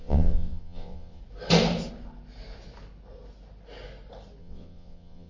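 Two 16 kg kettlebells set down on a rubber gym floor with a heavy thud, followed about a second and a half later by a second loud noise, then hard breathing.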